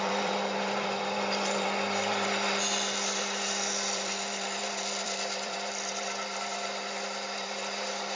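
Bandsaw running with its blade cutting through a dry, weathered branch: a steady motor hum under the rasping noise of the cut.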